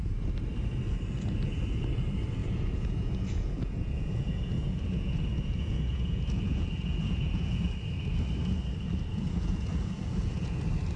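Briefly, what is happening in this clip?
Steady rumble of a model train running along its track, picked up by a camera riding on the train.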